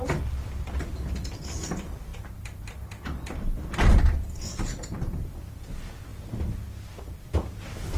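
A door shutting with a single heavy thud about three and a half seconds in, followed near the end by a few lighter knocks and clicks.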